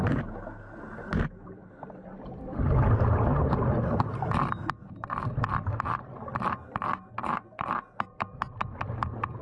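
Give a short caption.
Underwater wet welding.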